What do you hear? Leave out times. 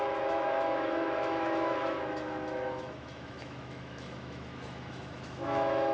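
An approaching CSX diesel locomotive's multi-chime air horn sounds four long blasts, the last two clearly louder as the train nears. A steady low rumble from the train runs underneath.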